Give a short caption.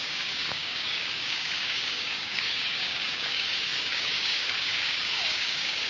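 Steady hiss of rain.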